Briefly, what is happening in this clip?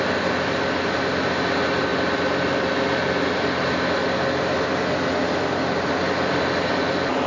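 Diesel power packs of a self-propelled modular transporter (SPMT) running steadily, carrying a 180-tonne load, with a hum and a faint high whine.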